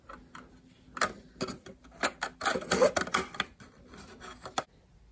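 Irregular small clicks and taps of a plastic HO scale boxcar door being pressed and seated onto its braces by fingertips, with a quick flurry about halfway through; the clicks stop shortly before the end.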